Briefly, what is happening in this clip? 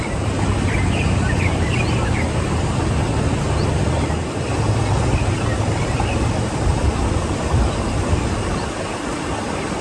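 Outdoor wind ambience: a steady rush with an uneven low rumble of wind on the microphone.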